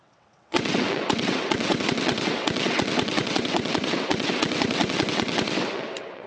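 A Zastava M77-PS .308 semi-automatic rifle fired in a rapid string, about five to six shots a second for roughly five seconds, starting about half a second in. The echoes fade out after the last shot.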